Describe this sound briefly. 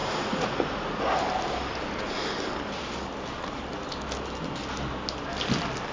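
Sticky, high-hydration pinsa dough being scraped from a glass bowl and folded and shaped by hand on a wooden counter: wet squishing and slapping.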